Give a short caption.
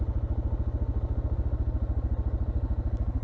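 Single-cylinder motorcycle engine running at low, steady revs, its exhaust beat a fast, even pulse with no rise or fall.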